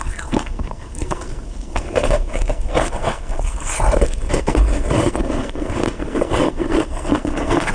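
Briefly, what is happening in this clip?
Close-miked biting and chewing of soft frozen ice dusted with matcha powder: a dense, continuous crunching.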